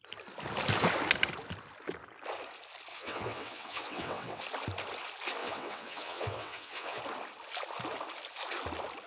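A swimmer pushing off into lake water with a loud splash about half a second in, then swimming away with rhythmic splashing of his strokes, roughly one splash a second.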